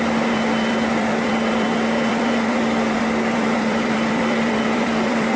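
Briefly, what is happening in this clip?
Steady whir of an electric appliance's motor and fan pushing air, as from a hair dryer or vacuum cleaner run as white noise: an even rush of air over a constant low hum, with a fainter high whine.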